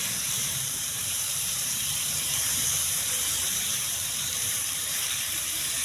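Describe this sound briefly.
Chicken pieces sizzling steadily in oil on a flat pan, with a few sharp clicks of a metal spoon striking the pan as the pieces are stirred.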